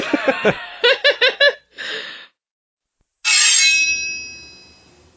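Brief laughter, then a sudden sharp ringing clink that dies away over about a second and a half.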